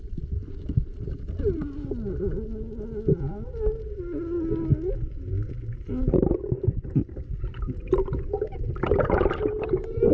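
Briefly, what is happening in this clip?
Muffled underwater sound picked up by a diving camera.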